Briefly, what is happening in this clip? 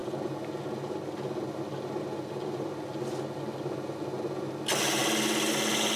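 Power drill spinning a hole saw through a thin, oiled steel plate.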